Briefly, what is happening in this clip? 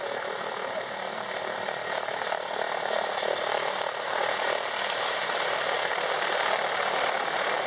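Helicopter hovering low, its engines and rotor giving a steady, dense noise that grows slightly louder.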